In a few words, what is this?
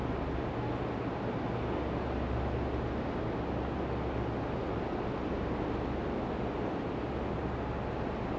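ship engine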